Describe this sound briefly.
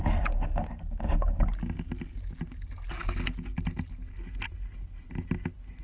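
Water sloshing and knocking around an underwater camera, with a steady low rumble and many sharp knocks.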